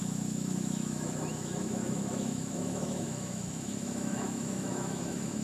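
A steady low engine-like hum with a constant high-pitched insect drone over it.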